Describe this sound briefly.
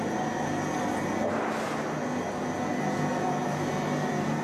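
Sheet-metal roll forming machine running.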